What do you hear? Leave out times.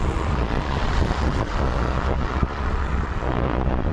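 Wind buffeting the microphone while riding at speed, over a steady rumble of vehicle and road noise.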